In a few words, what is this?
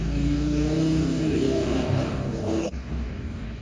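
vehicle engine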